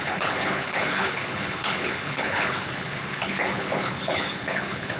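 Potatoes, onions, tomatoes and green chillies sizzling in oil in a metal kadai as they are stirred with a metal spatula, which clicks and scrapes against the pan at irregular moments.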